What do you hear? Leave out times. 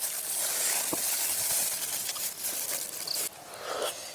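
Eating close to the microphone: chewing and crunching.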